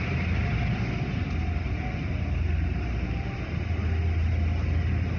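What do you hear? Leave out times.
Automatic car wash tunnel machinery running behind a glass viewing window: a steady low rumble of motors under a hiss of spraying water and spinning brushes.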